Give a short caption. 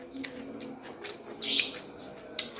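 Close-up mouth sounds of eating chicken hearts and rice by hand: wet chewing, smacking clicks.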